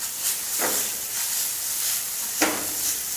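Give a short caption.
Spatula stirring and scraping grated paneer and banana masala around a nonstick kadhai, over a steady sizzle of frying, with a few louder scrapes and knocks against the pan.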